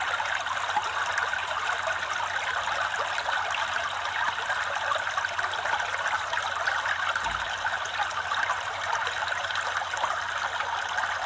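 Ornamental fountain jets splashing steadily into a shallow pool.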